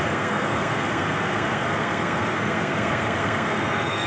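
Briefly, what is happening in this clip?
Heavy rain hissing steadily, with a stationary diesel locomotive's engine running underneath.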